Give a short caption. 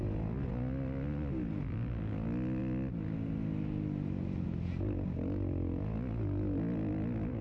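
Suzuki RM-Z250's single-cylinder four-stroke dirt bike engine under race load, its pitch rising and falling again and again as the throttle is opened and closed.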